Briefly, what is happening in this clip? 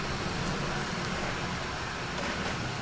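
Steady background din of a busy street-food stall: a low, even hum with faint voices mixed in.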